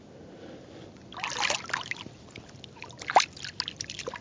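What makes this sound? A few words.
water splashing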